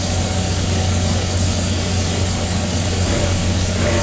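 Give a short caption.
Reading T-1 class 4-8-4 steam locomotive giving off a steady hiss of steam over an even low hum.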